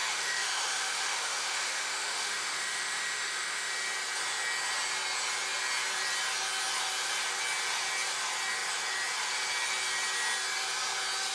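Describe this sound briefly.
A 1-1/2 inch Helen of Troy hot-air styling brush running steadily, its fan blowing with a constant hum as it is worked through a damp beard.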